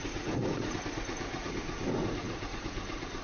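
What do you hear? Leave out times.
Motorcycle engine running at low speed under steady wind noise on the helmet-mounted microphone, with scattered short thumps.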